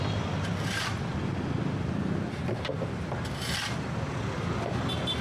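Case skid-steer loader's engine running steadily, while shovels and hoes scrape rubble on concrete, with two loud rasping scrapes about half a second in and near three and a half seconds in.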